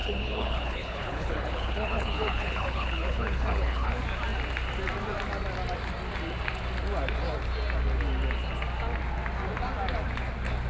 Executive Yuan, Taipei City - occupied the Executive Yuan
Student activism, Walking through the site in protest, People and students occupied the Executive Yuan
The police are strongly expelled student